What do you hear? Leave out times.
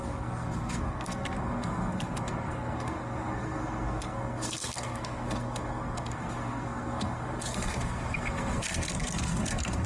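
A steady low mechanical hum runs throughout. Over it come scattered sharp ticks and clicks, in small clusters, as a scrub-jay pecks and picks through seed and peanuts on a wooden platform feeder.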